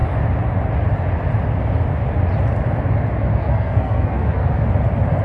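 Wind buffeting the microphone: a steady, fluttering rumble with a broad hiss over it.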